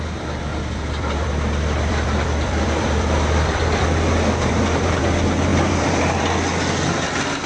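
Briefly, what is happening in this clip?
Motor grader's diesel engine running, loud and rough.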